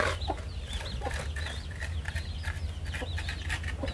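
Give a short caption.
Chickens clucking while dogs eat from bowls, with frequent small clicks and smacks of eating.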